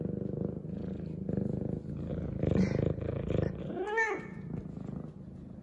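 F2 Savannah cat purring loudly and steadily while being petted, with one short rising-and-falling meow about three and a half seconds in.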